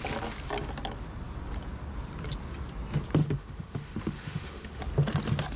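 Irregular knocks, rattles and water sounds of a fish trap being handled and emptied in a small boat, with a few heavier thumps midway and a low steady hum underneath.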